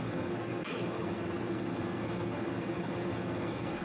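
Steady kitchen hum with a faint constant tone, like a fan running, and one light click about a second in.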